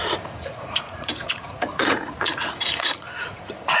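A man slurps liquid from a spoon, then coughs and clears his throat about four seconds in.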